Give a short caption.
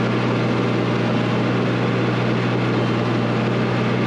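Diesel engine of a piece of earthmoving equipment running steadily, a loud even drone that holds one pitch with no revving.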